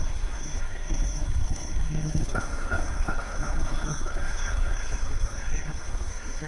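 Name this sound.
crickets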